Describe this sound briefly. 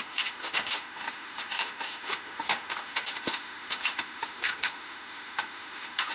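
Kitchen knife chopping on a wooden cutting board, slicing fennel, scallions and cherry tomatoes: sharp, uneven knocks.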